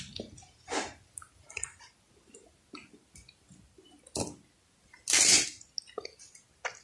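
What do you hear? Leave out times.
Handmade fabric quiet book being handled and leafed through: cloth and felt pages rustling and brushing, with scattered small clicks and taps.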